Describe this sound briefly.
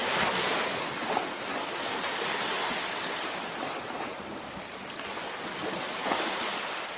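Steady rushing wind noise on the camcorder microphone, swelling and easing.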